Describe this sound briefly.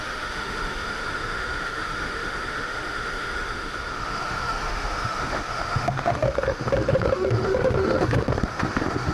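Small mountain waterfall and stream running steadily.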